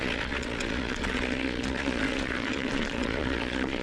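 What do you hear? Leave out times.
Mountain bike riding down a hard-packed dirt and gravel trail: steady rolling noise of the knobby tyres and rattling of the bike, a constant drone with no breaks.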